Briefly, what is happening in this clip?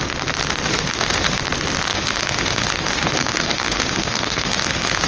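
Steady, dense crackling hiss made up of many fine ticks, like light rain pattering on a surface, with no voices or other distinct sounds.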